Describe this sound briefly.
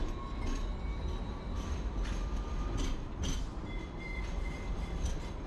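Sydney Light Rail Alstom Citadis trams rolling slowly through a tight street-corner curve: a long, high wheel squeal holds steady, rises a little in pitch.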